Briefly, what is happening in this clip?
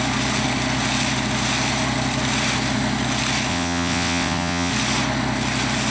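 Steady engine drone from a machine running the tube-well development, with water gushing and splashing out of the newly drilled deep tube well's casing pipe.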